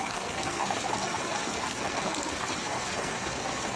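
Water flowing steadily over the riffles of a gold sluice box.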